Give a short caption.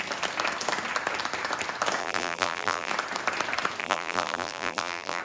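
A small audience applauding.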